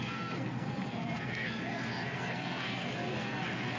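Steady stadium sound of a live football play: a murmur of spectators and distant players' voices and shouts from the field, with no single loud event.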